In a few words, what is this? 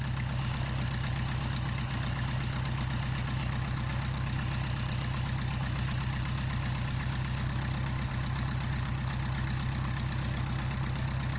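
aircraft engine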